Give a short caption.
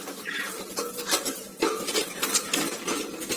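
Cockatiel clambering and flapping on a wire cage, its claws and beak clicking and rattling against the metal bars.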